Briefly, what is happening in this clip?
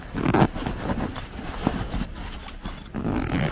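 A sleeping bag being stuffed into the bottom compartment of a 110-litre military rucksack: irregular rustling and shoving of fabric against fabric.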